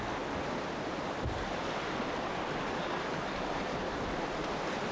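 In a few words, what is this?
whitewater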